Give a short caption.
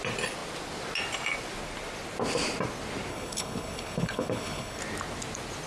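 Light clinks and knocks of small household objects, such as crockery, being picked up and set down as a cluttered room is tidied: a dozen or so irregular, separate clicks with short pauses between them.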